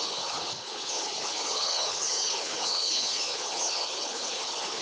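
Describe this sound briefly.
Strong wind blowing through a bare persimmon tree, a steady rustling haze.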